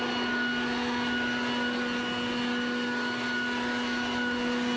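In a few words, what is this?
vacuum cleaner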